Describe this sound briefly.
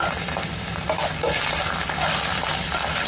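Chopped green onions stirred in oil in a nonstick frying pan: a spatula knocks and scrapes against the pan in quick runs of clicks.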